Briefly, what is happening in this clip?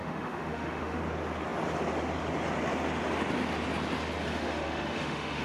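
Humsafar Express passenger coaches running past at speed.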